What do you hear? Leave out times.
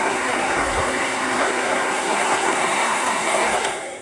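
Remington hand-held hair dryer running steadily on its highest heat setting, a loud even rush of air with a faint motor hum.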